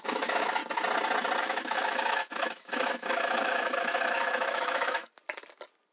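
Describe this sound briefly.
Hand jab saw sawing a round hole through a drywall ceiling.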